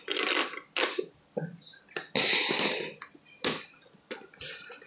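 Handling noise: scattered sharp clicks and knocks, with a short rustle about two and a half seconds in and a single sharp click a second later.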